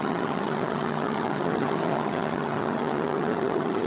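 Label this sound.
traffic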